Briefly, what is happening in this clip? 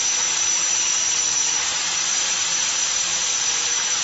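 A small brush scrubs a metal part in a pan of cleaning liquid.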